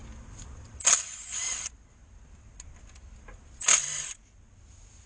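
Cordless power wrench undoing the bolts of a crankshaft rear oil-seal housing in two short bursts. Each burst opens with a sharp crack followed by a brief motor whine, the first about a second in and the second near four seconds.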